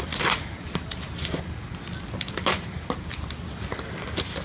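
Folding pocket knife slitting packing tape on a small cardboard box: scattered scratches and clicks of the blade on the tape and cardboard, the sharpest about half a second in and near the middle.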